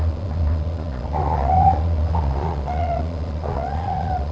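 Kitten meowing: several short, high calls, the longest near the end, over a steady low hum.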